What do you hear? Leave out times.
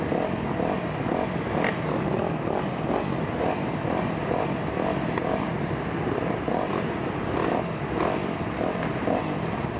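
A crowd of motocross dirt bikes running together at idle, with throttles blipped and revved now and then.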